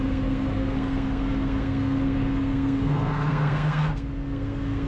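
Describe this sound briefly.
Lexus IS200's 1G-FE 2.0-litre straight-six heard from inside the cabin, running at high, fairly steady revs under hard driving, with wind and road noise; its pitch shifts slightly a few times.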